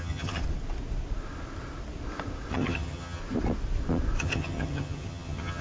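Small metallic clicks and taps of an 8 mm spanner on the front brake's cable clamp nut as it is tightened to take up slack in the brake cable, over a low rumble of wind on the microphone.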